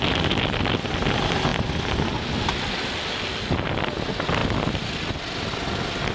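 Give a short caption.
Go-kart engine running at racing speed with wind buffeting the microphone, its pitch rising and falling as the kart accelerates and lifts off through the corners.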